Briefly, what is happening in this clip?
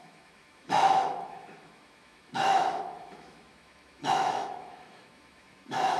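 A man breathing out hard with each repetition of a heavy one-arm dumbbell row.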